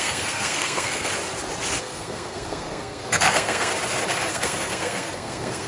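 Hand snow clearing with a snow dump (push scoop): a steady rushing noise of snow being worked, with one short, loud scrape about three and a half seconds in.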